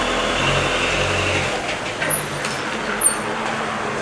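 Road traffic in the background, with a low engine rumble in the first half. A short, very high-pitched squeal comes a little past halfway, with a briefer one soon after.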